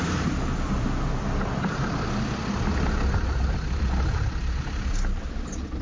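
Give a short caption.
Land Rover Discovery 2 on the move, heard from underneath at the rear axle: a loud, steady rumble of road, tyre and wind noise.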